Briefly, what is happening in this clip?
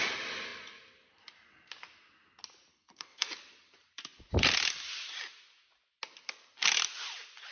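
Socket wrench and metal tool noise on the main bearing cap bolts of a Chrysler 318 V8 block on an engine stand.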